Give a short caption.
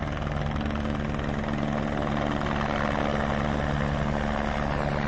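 Airbus H125 single-turboshaft helicopter flying close by, with its rotor and engine running loud and steady.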